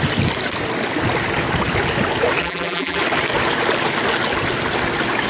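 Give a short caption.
Water lapping and trickling against the hull of a small boat, with a few sharp clicks.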